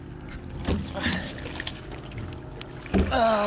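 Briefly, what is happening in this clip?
Magnet-fishing rope being hauled up hand over hand onto a wooden pier with a bicycle caught on the magnet, giving a few knocks and bumps.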